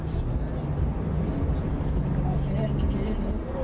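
Steady low rumble of a car's engine and tyres, heard from inside the moving car, with a faint steady hum over it and faint voices in the second half.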